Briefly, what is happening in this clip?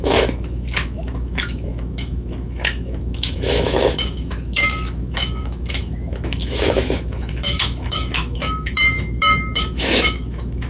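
Chewing and biting on a mouthful of noodles and sea snails, with metal chopsticks clinking against a porcelain bowl: many short sharp clicks, some with a brief ring.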